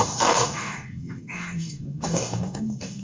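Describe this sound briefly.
Cardboard QR code stands and plastic-sleeved stickers being handled and set down on a glass counter.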